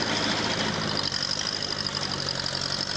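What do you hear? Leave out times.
A large engine running steadily.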